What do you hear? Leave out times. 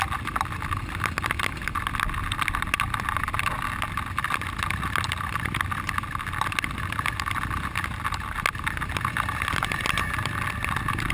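Riding noise of a dirt bike on a rough, wet trail, picked up by a body-mounted camera: a thin, steady rush with constant crackling clicks and knocks.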